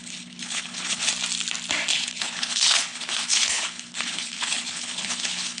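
Plastic packaging crinkling as hands handle a small plastic bag and unwrap a pink anti-static bubble-wrap bag. The crackles are irregular and loudest about two and a half seconds in.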